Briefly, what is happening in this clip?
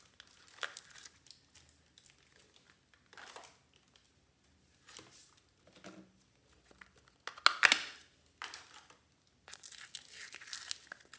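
Clear plastic slime tubs being flexed and squeezed while foam-bead slime is worked out of them, giving irregular sharp plastic clicks and stretches of crinkly crackling from the foam beads.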